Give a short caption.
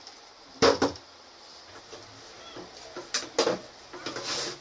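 Laminated particleboard furniture panels knocking and scraping together as a side panel is fitted onto cam-lock bolts.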